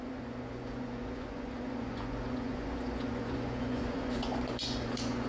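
Milk pouring from a plastic gallon jug into a small paper cup, the pouring growing steadily louder as the cup fills, with a few light clicks a little past the middle. A steady air-conditioning hum runs underneath.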